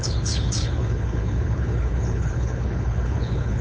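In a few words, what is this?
bird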